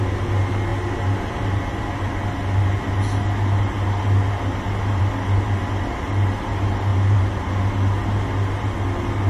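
Two-burner industrial gas furnace with North American Tempest burners running at low fire: a steady low rumble of the burner flames and combustion air.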